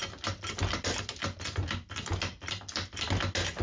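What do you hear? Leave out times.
Hydraulic trolley floor jack being pumped with its handle: a fast, dense run of metallic clicks and clatters from the pump and linkage as the piston rod is pushed back up, showing the jack lifts again after its oil was topped up and the air bled out.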